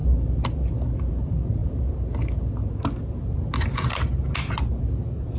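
Scattered plastic clicks and taps from fingers handling an opened Sony WM-SXF30 Walkman Sports cassette player, with a cluster of sharper clicks about three and a half to four and a half seconds in.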